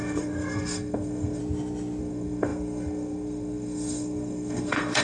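Pencil scratching lightly on paper as a drawing is sketched, over a steady low hum. A couple of sharp clicks about five seconds in are the loudest sound.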